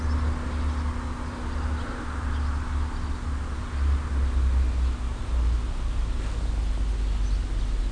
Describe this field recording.
A rooster call, the bells and some sunday noon ambience at the Saint-Corneille church. Drauffelt, St. Cornelius-Kirche, Glocken, Ein Hahnenruf, die Glocken und etwas Sonntagmittag-Atmosphäre bei der St. Cornelius-Kirche. Drauffelt, église, cloches, Un coq chante, le son des cloches et l’ambiance d’un dimanche midi à l’église Saint-Corneille. Project - Klangraum Our - topographic field recordings, sound objects and social ambiences